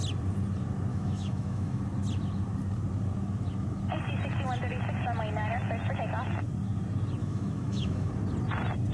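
Airbus A320-family jet taking off in the distance: a steady low rumble. A short, band-limited air traffic control radio call cuts in halfway through, and there are a few brief bird chirps.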